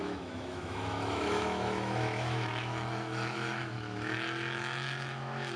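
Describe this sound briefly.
Monster truck engine revving hard over and over, its pitch swinging up and down, with the throttle snapped shut several times for brief dips, while the truck spins circles in sand.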